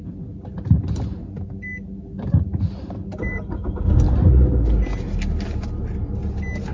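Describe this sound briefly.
Car being started to cool the cabin.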